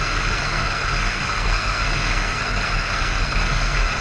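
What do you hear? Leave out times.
Motorcycle cruising at a steady speed: an even engine drone under the rush of wind and road noise, with wind buffeting the handlebar-mounted microphone.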